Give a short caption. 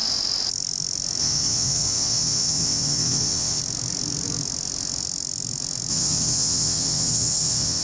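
A steady, high-pitched chorus of insects chirring in the summit vegetation.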